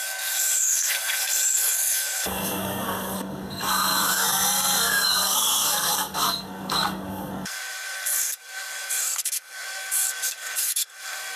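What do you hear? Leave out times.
Drill press boring holes in a wooden board.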